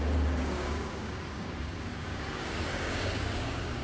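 Steady low rumble of road traffic going by, loudest about the first second, with a swell of higher hiss about three seconds in.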